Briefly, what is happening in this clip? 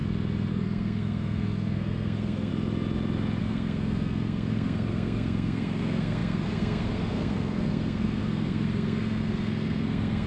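Motorcycle engine running steadily at cruising speed while riding, its pitch nearly constant throughout, under a steady rush of wind and road noise.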